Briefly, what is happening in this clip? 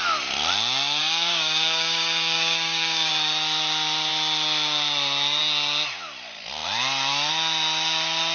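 Two-stroke chainsaw at full throttle cutting into the base of a standing tree trunk.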